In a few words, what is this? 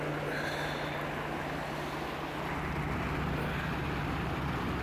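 stream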